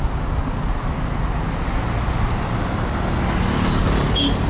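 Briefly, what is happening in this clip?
Busy city street traffic: a steady rumble of cars and trucks passing on a wide avenue, swelling and fading as vehicles go by.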